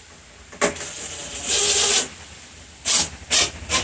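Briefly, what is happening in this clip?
Wooden parts and tools handled on a workbench.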